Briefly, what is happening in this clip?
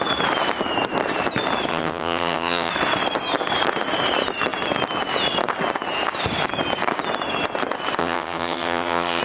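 Dense, continuous New Year's Eve fireworks and firecrackers going off close by, a steady crackling din with many short falling whistles, several at a time and in runs throughout.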